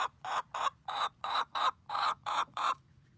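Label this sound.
chicken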